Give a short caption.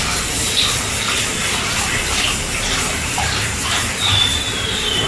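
Kitchen tap running into a stainless steel sink while a metal pot is washed and rinsed, with a few short clinks.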